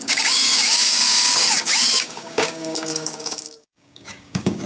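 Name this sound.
drill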